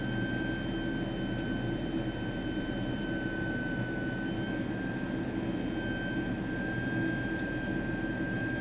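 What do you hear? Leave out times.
Boeing 767-300ER jet engines heard from inside the cabin during the climb: a steady rumble of engine and airflow noise with a high fan whine that creeps slowly upward in pitch.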